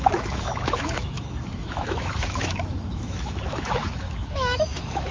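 Rubber boots wading through shallow floodwater, splashing and sloshing with each step.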